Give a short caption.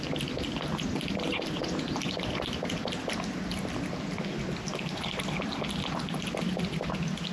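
A cat lapping water from a bowl: a fast, continuous run of small wet clicks from its tongue.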